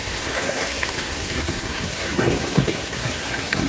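Floor-fountain water jets spraying up from grates in the paving and splashing back down onto the stone, a steady rain-like pattering.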